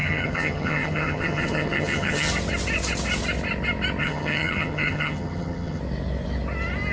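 Chicken clucking in fast runs of short calls, a few a second, that pause briefly and start again near the end. A short hiss sounds in the middle, over a steady low background hum.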